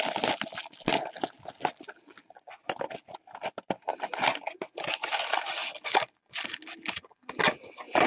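Foil wrappers of Bowman Chrome trading-card packs crinkling and tearing on and off as packs are handled and ripped open, with a few sharp clicks.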